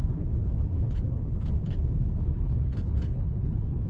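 Steady low rumble inside an Airbus A350-900 airliner cabin on approach, engine and airflow noise from a window seat, with its Rolls-Royce Trent XWB engines. Five short, light clicks come between about one and three seconds in.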